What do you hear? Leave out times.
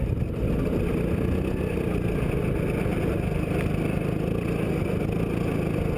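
Go-kart engine running under load, heard close up from on board the kart, its pitch rising and falling a little as the kart is driven.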